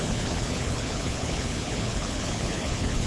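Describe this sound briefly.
Heavy, wind-driven cyclone rain with strong wind: a dense, steady hiss.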